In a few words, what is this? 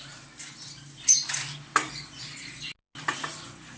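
bird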